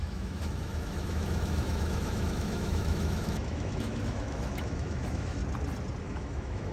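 Steady low rumble of a vehicle engine idling, with a few faint clicks over it.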